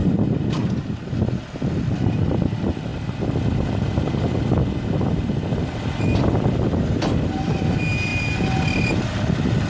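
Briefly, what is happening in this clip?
Kubota D1803 1.8 L three-cylinder diesel engine of a Kubota L3560 tractor running as the tractor drives and works its front loader.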